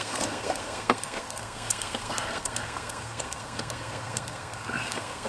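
Scattered light clicks and taps from a throttle body's mounting screws being fitted and threaded in by hand, over a low steady hum.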